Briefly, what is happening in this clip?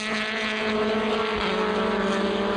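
Two WTCC touring cars with 1.6-litre turbocharged four-cylinder engines run through the corner one after the other.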